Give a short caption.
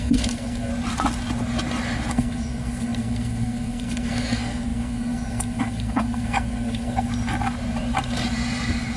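Steady low hum with a few sharp clicks and taps as the cut-open metal tank is handled.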